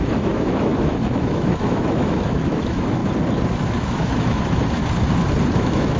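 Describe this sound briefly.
Mercedes-Benz Actros 4143 dump truck's diesel engine running steadily while its hydraulics raise the tipper body to dump a load of soil.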